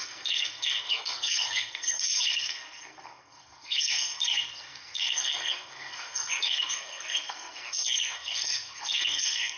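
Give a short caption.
Budgerigars chirping and chattering in a steady run of quick, short calls.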